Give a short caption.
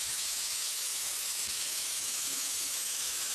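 Compressed-air paint spray gun (gravity-feed) hissing steadily as it sprays paint onto an engine block.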